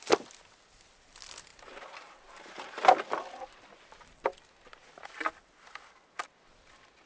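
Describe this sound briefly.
Footsteps crunching, with irregular sharp cracks and knocks.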